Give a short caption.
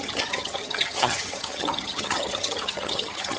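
Water running steadily from a bathtub tap and splashing into a glass bowl.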